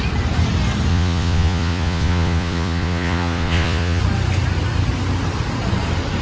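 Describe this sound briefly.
Steady low rumble of road traffic and running vehicle engines.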